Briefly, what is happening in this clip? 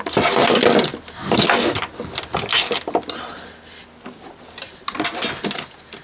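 Handling noise: a series of short rustles and clatters from cables and gear being moved about.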